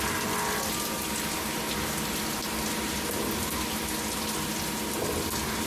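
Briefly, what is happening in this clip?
5-axis CNC milling machine cutting under flood coolant: a steady hiss of coolant spraying and splashing over the workpiece and rotary table, with a steady high whine from the machine and a few faint ticks.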